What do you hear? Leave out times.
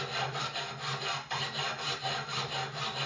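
Jeweler's saw cutting through a coil of metal wire with rapid back-and-forth strokes, the blade rasping through the coils against a wooden bench pin.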